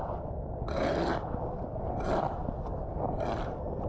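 Footsteps in sneakers through wet grass and fallen leaves, one swishing, crunching step about every second, over a steady low rumble.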